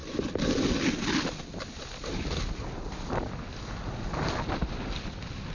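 Wind rumbling on a GoPro's microphone as a snowboard slides and turns through chopped-up powder snow, with a few louder swishes of the board's edge through the snow.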